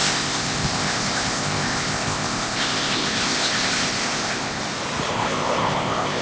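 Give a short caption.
Water jetting from a sheared fire hydrant in a tall column: a steady rushing spray of water under full main pressure.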